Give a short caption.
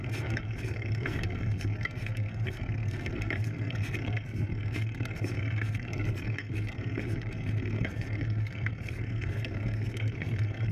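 Road bike climbing a steep dirt road, heard through a camera mounted on the bike: a steady low rumble of tyres on the rough surface and frame vibration.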